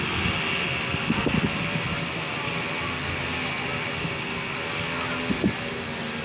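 Steady outdoor background noise with a faint, even mechanical drone, and a couple of short knocks, one about one and a half seconds in and one near the end.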